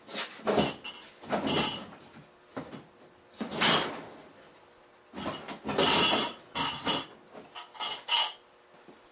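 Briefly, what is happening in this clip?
Metal objects clanking and rattling in irregular bursts as things are handled and moved around.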